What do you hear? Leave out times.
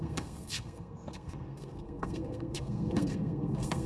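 Tennis rally on an outdoor hard court: the racket strikes the ball, with ball bounces and quick footsteps on the court in between.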